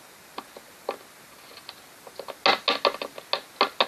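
Light clicks and taps of a plastic toy dog figure being handled and set down on a tabletop. A few scattered taps come first, then a quick run of sharper clicks from about halfway through.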